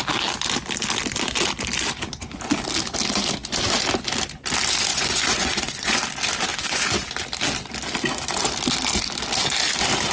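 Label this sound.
plastic bag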